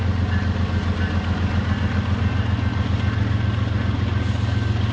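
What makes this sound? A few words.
diesel locomotive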